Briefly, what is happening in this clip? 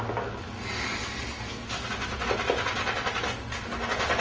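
Boar bristle shaving brush swishing warm lather onto the face in repeated strokes, louder in stretches, over a steady low hum.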